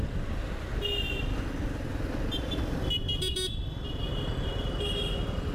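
Yamaha MT-15 V2's 155 cc single-cylinder engine running steadily under way in city traffic, with vehicle horns honking: a short toot about a second in, then longer horn blasts from about two and a half to five and a half seconds in.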